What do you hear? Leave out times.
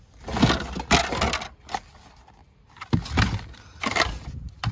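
Hand rummaging through a cardboard box of plastic Halloween decorations and packaged items.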